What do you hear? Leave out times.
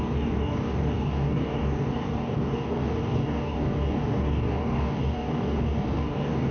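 Horyong PE700 66 m ladder-lift truck running steadily.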